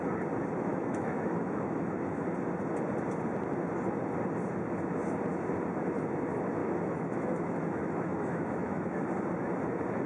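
Steady rush of airflow and jet engine noise inside the cabin of an Airbus A320 airliner on its approach descent, an even, unchanging roar.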